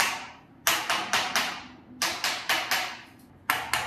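A mallet striking a wooden chiropractic adjusting tool held against the neck and upper back, as a spinal adjustment. Sharp, quick knocks come in runs of about four, roughly four a second, with short pauses between runs.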